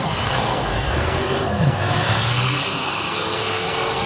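Lifted Mitsubishi L200 pickup's engine revving hard, with its tyres spinning and throwing snow as it tries to climb a snowy bank; the revs rise and fall about two seconds in. The truck is failing to get up the slope.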